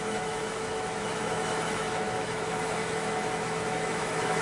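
Milling machine face-milling a metal workpiece: a steady machine drone with several constant hum tones while the cutter is in the cut.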